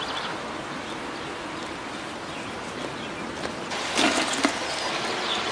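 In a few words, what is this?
bird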